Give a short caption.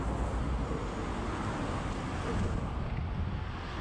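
Road traffic on the avenue beside the bike path, with motor vehicles passing close by.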